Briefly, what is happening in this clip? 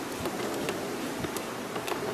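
Scattered sharp clicks and ticks of a Phillips screwdriver turning a screw into a scooter's plastic front panel.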